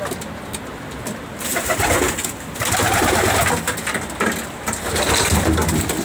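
Domestic pigeons cooing in a loft, starting about one and a half seconds in and coming and going.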